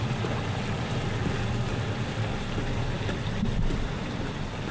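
Chicken pieces sizzling as they sauté in olive oil with onions and garlic in a frying pan, a steady hiss, with a few light knocks of a cooking utensil against the pan as the chicken is chopped up, the loudest a little past halfway.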